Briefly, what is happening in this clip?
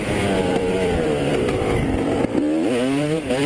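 Dirt bike engine under way, its pitch climbing and dropping over and over as the rider works the throttle and shifts gears.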